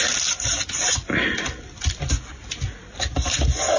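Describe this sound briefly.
Hands moving and smoothing sheets of scrapbook paper on a cutting mat.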